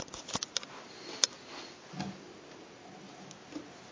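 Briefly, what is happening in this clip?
Handling noise.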